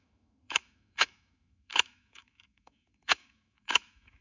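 Full-size Draco AK-pattern pistol in 7.62×39 fired semi-automatically: about six sharp shots at an uneven pace over some four seconds.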